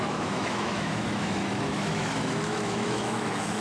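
Speedway race cars' engines running together as a pack races round a dirt oval, a steady loud drone made of several engine notes at once.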